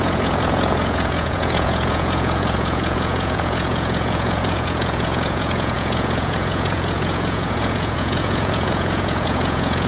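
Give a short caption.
Curtiss OX-5 water-cooled V8 engine of a 1928 Command-Aire biplane running steadily on the ground, turning its wooden-looking two-blade propeller, with an even, unbroken engine note throughout.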